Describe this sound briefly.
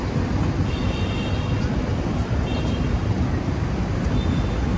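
Ambience of a busy pedestrian square: a dense hubbub of people's voices and movement.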